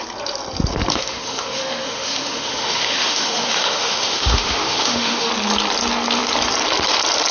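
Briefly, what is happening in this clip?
Bread manchurian pieces of bread and grated vegetables deep-frying in hot oil in a kadai, giving a steady sizzle of bubbling oil.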